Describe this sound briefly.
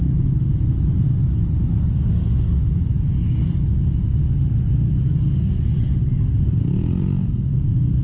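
Dense motorcycle and car traffic, engines running and pulling away across a railway level crossing.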